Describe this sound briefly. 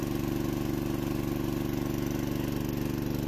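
Tiger GX200 single-cylinder four-stroke petrol engine running steadily while driving a water pump under load.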